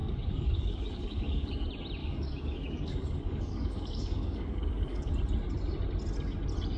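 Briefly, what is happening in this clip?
Birds chirping repeatedly over a constant low rumbling noise.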